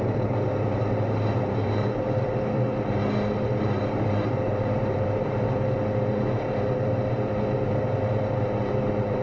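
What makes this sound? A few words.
aircraft engine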